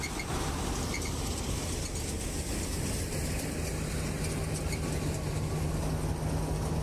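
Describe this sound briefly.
Balkar B-525 tractor-mounted combine harvester running under load while harvesting: a loud, steady engine drone with the noise of the cutting and threshing machinery.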